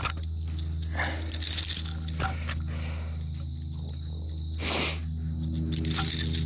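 Close handling noise of a small smallmouth bass held in a plastic fish grip with a topwater prop bait hooked in its mouth: scattered sharp clicks and a burst of crackling about a second in, then two short rushes of noise near the end, over a steady low hum.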